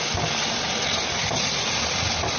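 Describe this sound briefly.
Thick tomato chutney sizzling in oil in a pan while a spatula stirs it.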